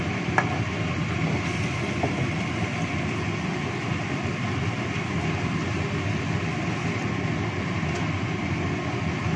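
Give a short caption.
A chicken and coconut-milk stew sizzling steadily in a wok on a gas stove.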